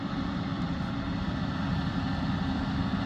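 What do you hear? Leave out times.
A John Deere 9800i forage harvester chopping maize alongside tractors hauling silage trailers, heavy diesel engines running steadily under load.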